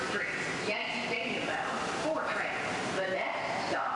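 Recorded announcement voice over an R142 subway car's public-address system, heard inside the stopped car above the car's steady running noise.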